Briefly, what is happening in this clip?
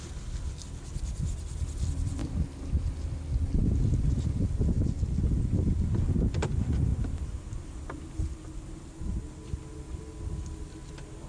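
Wind buffeting the microphone, a low rumble that rises and falls in gusts, with a few faint light clicks.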